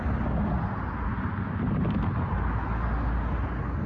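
Road traffic: cars driving past over the crossing, with steady wind rumble on the microphone.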